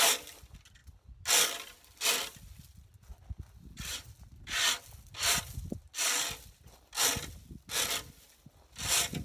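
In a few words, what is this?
rake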